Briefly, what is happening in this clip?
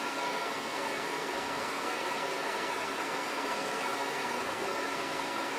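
Handheld hair dryer running at one steady setting, blowing over wet hair.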